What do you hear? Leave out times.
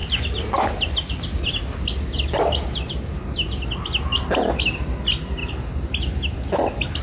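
A brood of young chicks peeping continuously in short, high chirps.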